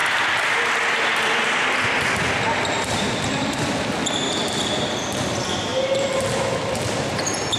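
Indoor basketball game sound: a ball being dribbled and sneakers squeaking briefly on the court floor, about four seconds in and again near the end, over steady voices from players and spectators.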